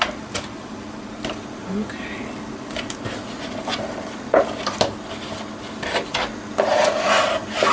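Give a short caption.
Patterned cardstock being handled and rubbed as a glued flap is pressed into place on a paper folder: scattered rustles and scrapes with a few sharp clicks.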